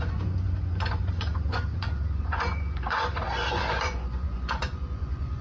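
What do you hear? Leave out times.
Metal clanks, clicks and scrapes as a square steel tube is shifted and clamped at an angle in a cut-off saw's vise.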